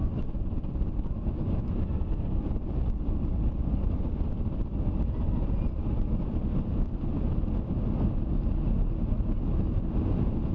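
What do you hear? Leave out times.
Steady low roar of an airliner cabin: engine and airflow noise heard from a passenger seat.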